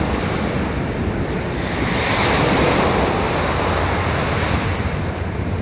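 Waves washing in the channel water close to the microphone, with wind buffeting the microphone. The wash swells about one and a half to two and a half seconds in and then eases.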